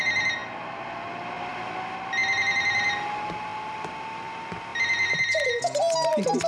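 A telephone rings three times, each ring a short trilling burst, over the steady whirr of a salon hood hair dryer whose whine rises slowly in pitch.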